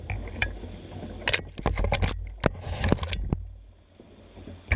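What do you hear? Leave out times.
Shallow, rocky river water running past a canoe, with repeated knocks and scrapes of a canoe pole against the stony bottom and the hull.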